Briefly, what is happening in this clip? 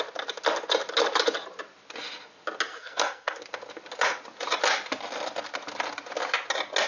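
Hands working on a small plastic dehumidifier casing: irregular clicks, taps and scrapes as screws are taken out and the plastic back cover is worked loose.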